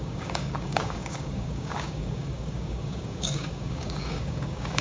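Potato chip being bitten and chewed: a few short, crisp crunches spaced over the seconds. Under them is the steady low hum of a room air conditioner.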